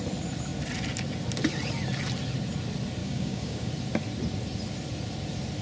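Outdoor riverbank ambience with a steady low rumble, broken by a few light clicks and knocks as a feeder rod is handled and set down on its rod rest, one near the start and a single sharp click a little past the middle.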